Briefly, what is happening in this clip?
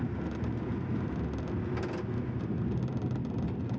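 Deutsche Reichsbahn LVT railbus (Ferkeltaxe) running at steady speed, heard from the driver's cab: a constant diesel engine hum mixed with the rumble of wheels on the track, with a few faint clicks.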